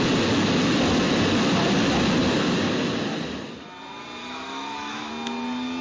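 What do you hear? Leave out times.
Model aircraft engines on the flying field.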